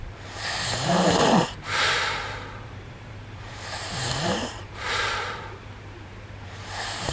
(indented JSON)
{
  "title": "Ulupınar Mahallesi, Çıralı Yolu, Kemer/Antalya, Turkey - Snoring",
  "date": "2017-07-30 01:11:00",
  "description": "Aylak Yaşam Camp, nighttime snoring sound",
  "latitude": "36.41",
  "longitude": "30.47",
  "altitude": "10",
  "timezone": "Europe/Istanbul"
}